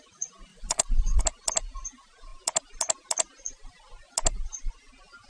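Computer mouse clicking as bodies are picked one after another in CAD software: sharp clicks, often in quick pairs, in small runs with short gaps, some with a dull low knock beneath them.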